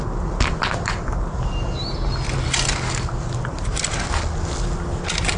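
Digging with a hand shovel in soil: a few sharp knocks and scrapes of the blade in dirt, clustered about a second in and near the end, over a low rumbling noise.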